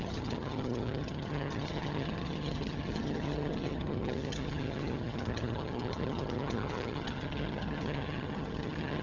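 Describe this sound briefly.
Mountain bike riding on a dirt singletrack: steady wind rushing over the action camera's microphone and knobby tyres rumbling over dirt. Frequent clicks and rattles come from the bike and chain over bumps.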